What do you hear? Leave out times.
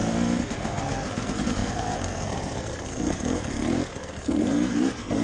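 Enduro dirt bike engine ridden off-road over rough ground.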